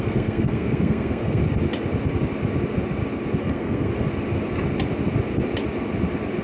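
Steady fan-like whir with a low hum from a CB radio setup while a Thumper 800 MOSFET linear amplifier is keyed into a dummy load with an unmodulated carrier (a dead key). A few faint clicks sound through it.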